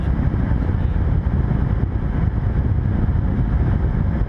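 Steady drone of a Cessna 172's engine, propeller and airflow in the cockpit, heard through the headset intercom.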